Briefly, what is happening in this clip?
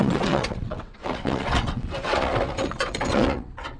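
Scrap metal clanking and clattering as pieces are pulled off a truck bed and thrown onto a scrap pile: irregular knocks, bangs and scrapes of metal on metal.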